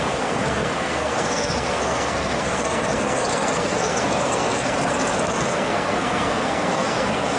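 Steady rushing of the swollen, fast-flowing floodwater of the Guadiana river.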